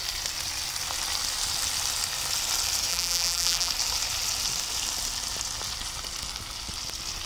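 Sliced onions frying in a wok: a steady sizzle, a little louder midway.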